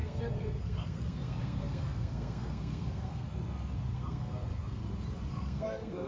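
Motorcycles idling in a low, steady rumble among a gathered crowd, with people talking over it.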